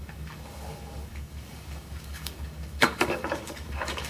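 Fly-tying handling: a metal bobbin holder wrapping thread around a hook held in a vise, heard as faint ticks and rustles, with a quick cluster of sharp clicks about three seconds in. A steady low hum lies underneath.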